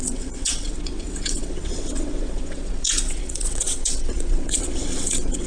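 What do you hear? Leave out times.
Close-up eating: wet chewing and small mouth clicks from a mouthful of smothered cabbage and rice, with light spoon sounds against a glass bowl.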